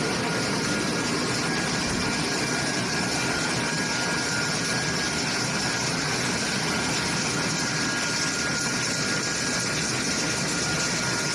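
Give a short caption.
Sawdust pellet mills and conveyors of a wood pellet production line running: a loud, steady machine drone with a high, even whine over it.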